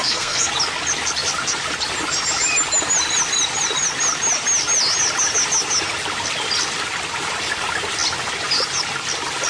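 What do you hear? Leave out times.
Steady trickling, running water with small songbirds chirping over it, including two long runs of rapid, high, falling chirps typical of sunbirds.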